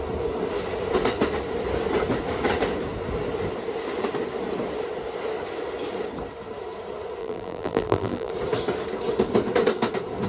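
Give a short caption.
Kawasaki R211A New York City Subway car running along the track.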